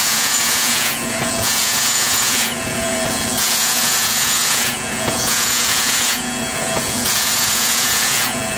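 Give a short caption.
Dyson Airstraight wet-to-dry straightener blowing hot air steadily as it is drawn down through damp hair, set to its wet-hair mode.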